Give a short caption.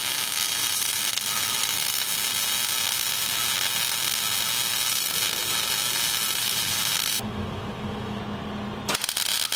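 Hobart MIG welder stitch-welding a steel engine-mount bracket, in three runs of arc crackle and hiss.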